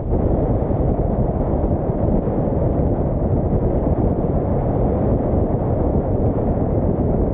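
Steady low rumble of wind on the microphone and road noise from a moving car, even throughout.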